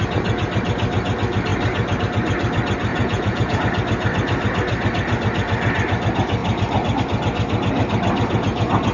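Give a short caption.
Motorboat engine running steadily at low speed with an even, rapid throb as the boat moves slowly through the water.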